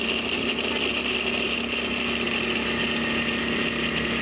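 Countertop blender motor running steadily at speed, blending a thick fruit drink.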